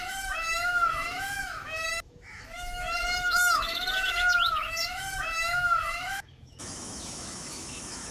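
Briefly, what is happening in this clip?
Indian peacock calling.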